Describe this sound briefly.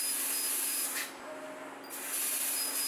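HTF-3015GAR fiber laser tube cutter cutting a round metal tube: a loud hiss from the cutting head's assist-gas jet.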